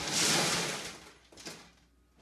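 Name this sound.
lottery drum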